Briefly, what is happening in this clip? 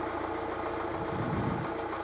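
Tractor's two-stroke pony starting engine running with a fast, buzzy rattle to turn over the diesel.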